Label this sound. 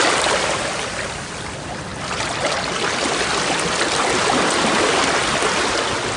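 ocean waves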